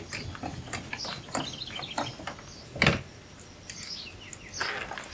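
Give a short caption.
Light clicks and knocks of parts being handled at an open car door.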